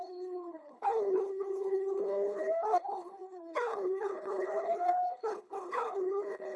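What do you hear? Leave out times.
Basset hounds howling together: long, wavering howls that overlap and rise and fall.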